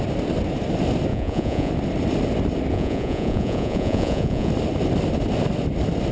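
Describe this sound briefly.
Steady rush of wind buffeting the camera microphone on a moving motorcycle, with the motorcycle's engine and road noise blended into a low, even rumble.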